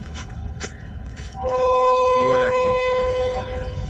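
Diesel locomotive horn of a Pakistan Railways HGMU-30 sounding one steady blast of about two seconds, starting about one and a half seconds in. A voice rises briefly over the horn partway through.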